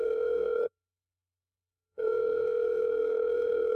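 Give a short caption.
Telephone ringing tone heard down the line as a call rings through before it is answered.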